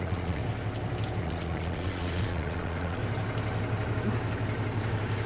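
Steady low engine hum that holds at an even level throughout.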